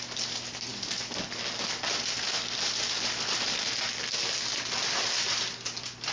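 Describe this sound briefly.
Clear plastic bag crinkling as it is pulled up and off a cardboard box, a steady run of small crackles.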